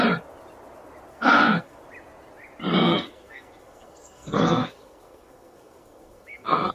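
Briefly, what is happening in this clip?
Kangaroo calling.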